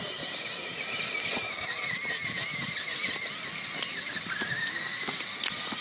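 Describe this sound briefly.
Traxxas Bandit electric RC car's motor and drivetrain whining at high speed, the pitch wavering up and down as it accelerates and turns.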